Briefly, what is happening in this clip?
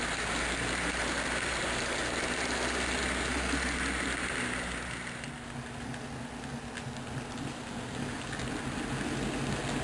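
HO scale model passenger train running on the layout track: the rolling rumble of its wheels and motor, with a steady low hum.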